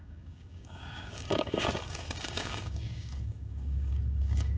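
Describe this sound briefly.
Hands working a flexible plastic seed-starting tray, which crinkles and crackles as a cabbage seedling is pulled from its cell.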